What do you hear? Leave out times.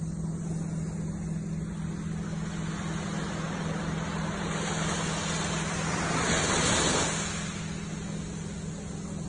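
Ocean surf washing up a sandy beach.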